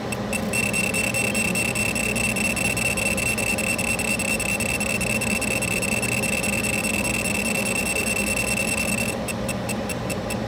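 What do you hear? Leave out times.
Laser engraving machine etching a metal gun part.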